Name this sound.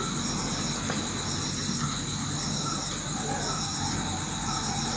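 background noise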